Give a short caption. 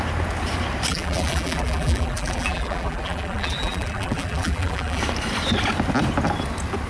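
Small clicks and rustles of hands working a thin wire into plastic crimp-shrink butt connectors.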